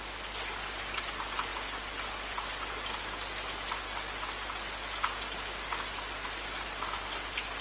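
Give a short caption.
Rain falling steadily.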